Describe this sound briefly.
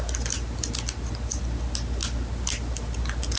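Resin diamond-painting drills trickling and clicking into a plastic drill tray, along with the rustle of small plastic bags being handled.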